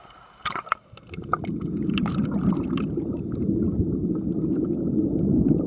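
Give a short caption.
Muffled underwater rushing and bubbling picked up by a camera held under water.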